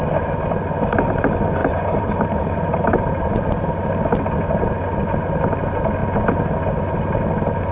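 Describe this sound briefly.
Golf cart driving over grass.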